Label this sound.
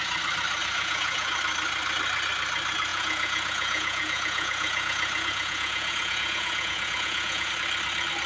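tractor engine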